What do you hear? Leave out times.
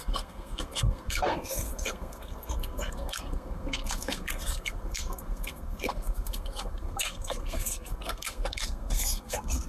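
Close-miked chewing with wet, sticky mouth clicks and lip smacks as a person eats braised pig's trotter and rice from chopsticks.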